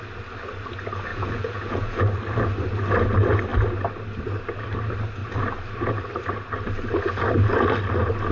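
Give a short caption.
Sea water sloshing and splashing against a sea kayak's hull as the swell surges around it in a narrow rock channel.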